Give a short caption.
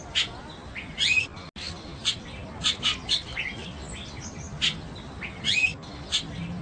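Birds calling: many short, sharp chirps and brief rising notes in quick, irregular succession, over a steady low background rumble.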